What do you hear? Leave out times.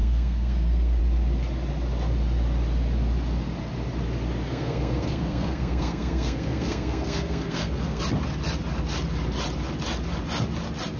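Carl Schlieper hand saws cutting through plywood in quick, even back-and-forth strokes.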